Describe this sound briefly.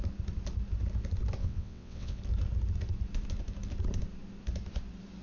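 Typing on a ThinkPad laptop keyboard.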